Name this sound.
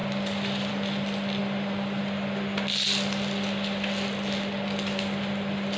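gym chalk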